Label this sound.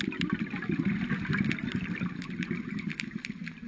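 scuba bubbles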